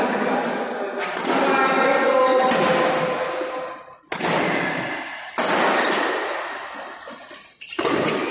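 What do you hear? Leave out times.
Badminton rally in a sports hall.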